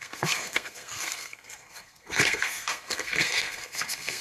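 Paper rustling and crinkling close to the microphone as book pages are handled and turned, with a few light clicks, louder from about halfway through.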